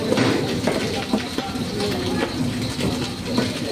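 Busy kitchen sounds: a steady hiss from the lit gas wok burners, irregular knocks and clinks of utensils, and indistinct voices in the background.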